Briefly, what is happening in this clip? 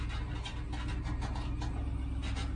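Truck engine running while backing an empty gooseneck flatbed trailer, with the trailer rattling and knocking over the ground and a brief squeak or two.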